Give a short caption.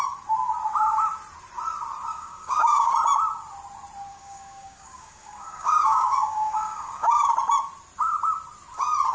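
Zebra dove (perkutut) cooing.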